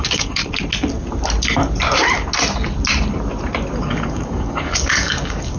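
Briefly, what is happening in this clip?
Chewing a mouthful of rice and fish curry eaten by hand, with many short, irregular sharp mouth clicks.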